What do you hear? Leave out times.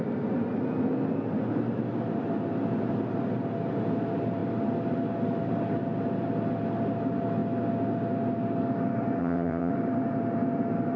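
Pilatus PC-12's turboprop engine and propeller at takeoff power, heard from inside the cockpit: a loud, steady drone through the takeoff roll and climb-out.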